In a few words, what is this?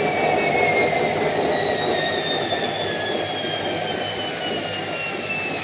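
washing machine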